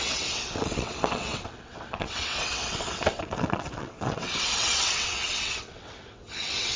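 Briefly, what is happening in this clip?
A person blowing by mouth into the valve of a vinyl inflatable clownfish toy: long, steady rushes of breath, about six of them, each broken by a short pause for breath.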